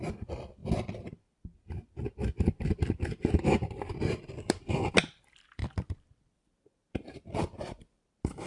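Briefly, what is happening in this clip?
A small tool scraping and crumbling pressed eyeshadow out of the pans of a metal palette in quick, rapid strokes.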